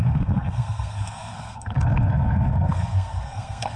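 Scuba diver breathing through a regulator underwater: an even hiss on each inhalation, with a gurgling rumble of exhaled bubbles about two seconds in.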